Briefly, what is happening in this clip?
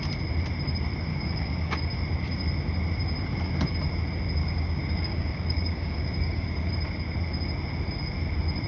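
Night insect chorus, a steady high trill at two pitches, over a low steady hum.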